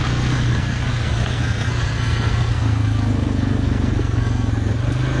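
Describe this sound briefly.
Arctic Cat Alterra 450 ATV's single-cylinder engine running steadily under way, with tyre noise from the dirt and gravel track.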